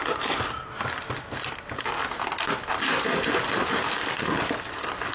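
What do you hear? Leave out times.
Plastic postal mailer bag and bubble wrap handled in bursts of crinkling and rustling.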